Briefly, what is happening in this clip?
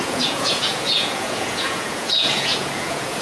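Puppies play-fighting.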